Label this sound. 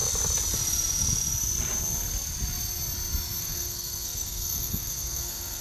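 RC helicopter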